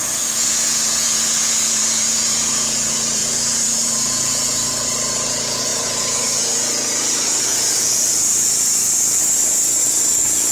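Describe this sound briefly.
Wood-Mizer LT15 portable bandsaw mill sawing through a pine log, its 15 hp Kohler Pro-15 petrol engine running steadily under load, with a steady high-pitched whine from the band blade over the engine.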